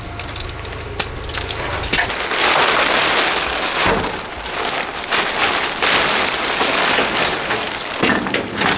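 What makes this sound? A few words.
bulldozer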